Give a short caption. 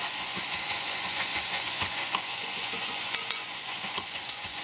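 Ground pork, onions and sliced mushrooms sizzling as they sauté in an enamel pot, with a plastic spoon stirring and scraping.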